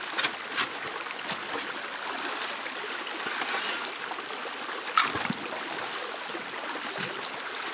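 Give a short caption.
Creek water running steadily through a sluice box, with scattered sharp clicks and knocks as a shovel digs gravel and rocks into it.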